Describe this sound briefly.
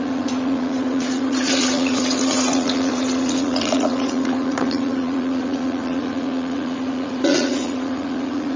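Aluminium pressure cooker being handled, with chickpeas and potatoes inside: scattered knocks and clanks of metal.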